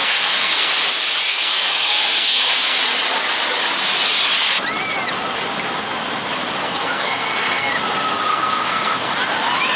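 Roller coaster train running along its track: a steady rushing noise, then, after a sudden change about four and a half seconds in, several high squeals that rise and fall.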